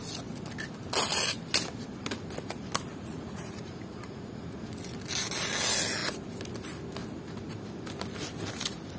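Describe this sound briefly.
Small scissors snipping into a strip of dried lontar palm leaf (ental). There are about six short runs of cutting, with light clicks and leaf handling in between.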